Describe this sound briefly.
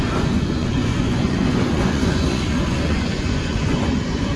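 Coal train hopper cars rolling past over a grade crossing: a steady, heavy rumble of steel wheels on the rails.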